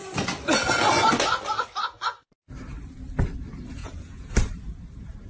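A party blower's note ends just after the start, followed by a burst of laughter and commotion. After a cut, two sharp slaps sound over a quiet room hum, and a cat gives a short rising-and-falling meow at the very end.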